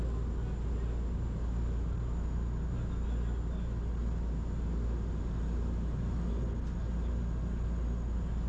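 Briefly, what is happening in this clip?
A C-47's twin Pratt & Whitney R-1830 radial engines droning steadily in flight, heard from inside the cabin.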